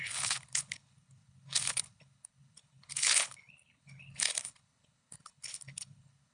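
A sulcata tortoise biting into a hand-held romaine lettuce heart, the crisp leaves crunching and tearing with each bite. There are about six bites, roughly one a second, the later ones softer.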